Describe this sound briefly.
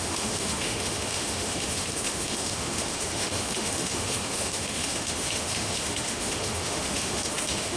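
Steady rain falling during a thunderstorm, with many individual drops ticking sharply close by.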